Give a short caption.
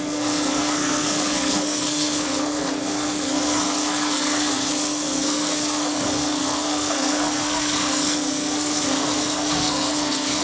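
A 60,000 psi abrasive waterjet, water mixed with sand, cutting 1/16-inch sheet metal: a steady, loud hiss from the cutting jet over a steady hum.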